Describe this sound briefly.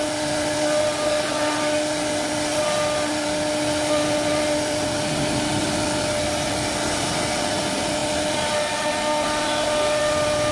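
CNC router spindle whining steadily as its bit cuts grooves into an MDF board, over the hiss of the cut.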